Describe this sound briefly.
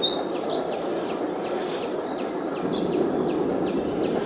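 Outdoor ambience.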